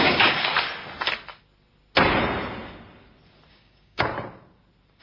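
A sledgehammer smashing a skull, a loud crash with pieces clattering as it shatters. Two more heavy crashing impacts follow, about two and four seconds in, the last one shorter.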